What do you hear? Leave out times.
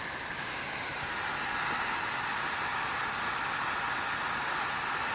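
Electric heat gun blowing a steady hiss of hot air onto solder seal connectors, shrinking the tubing while the solder ring inside melts.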